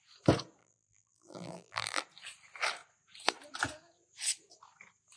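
Grilled chicken pieces being pushed and pulled off a long metal skewer rod onto palm leaves: a string of short knocks, scrapes and leaf rustles, with one sharp thump about half a second in.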